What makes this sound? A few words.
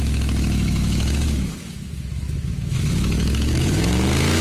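car engine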